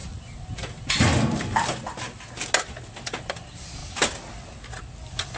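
Washing machine's control console being worked loose and lifted off the cabinet: a scraping rattle about a second in, then a run of clicks and knocks, with one sharper knock a little past four seconds.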